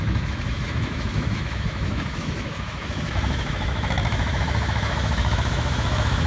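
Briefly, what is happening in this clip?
Diesel farm tractors running steadily as they work a hayfield.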